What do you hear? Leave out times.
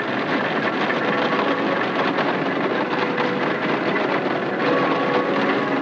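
Albion patent grinding mill running steadily as it grinds grain: a loud, continuous mechanical noise.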